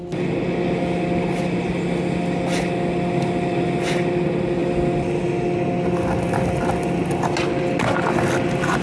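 Skateboard wheels rolling over rough concrete, with one sharp clack of the board about seven and a half seconds in. The roll turns rougher and grittier near the end on crusty ground.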